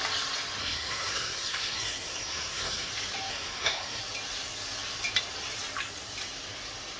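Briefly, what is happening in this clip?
Raw mutton pieces sizzling in hot oil in an aluminium pressure cooker as they are tipped in and stirred with a spatula, with occasional clicks of the spatula against the pot.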